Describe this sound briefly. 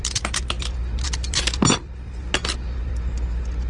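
Small steel transformer laminations, pliers and metal parts clinking and tapping on a work tray as a small transformer is pried apart by hand. Irregular sharp clicks and clatter, with a few louder knocks, over a steady low hum.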